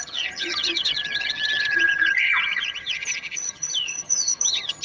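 Many birds singing and chirping together in woodland, a dense chorus of quick chirps and trills. A long whistled note runs from about a second in, and a low two-note call comes three times in the first half.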